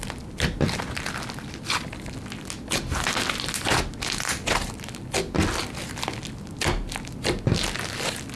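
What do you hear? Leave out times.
Hands squeezing, folding and pressing a thick, crunchy slime full of clay pieces and beads, making irregular soft crunches, pops and crackles.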